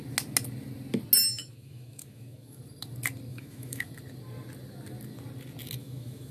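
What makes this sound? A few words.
spoon and bowl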